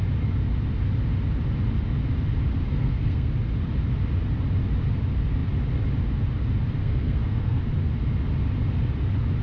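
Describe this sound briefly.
Steady low rumble of a Shinkansen bullet train running at speed, heard from inside the passenger cabin.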